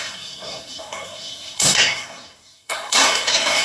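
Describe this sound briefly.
Knocks and clanks of a non-stick frying pan being handled on a gas stove's metal burner grate: three sharp strikes.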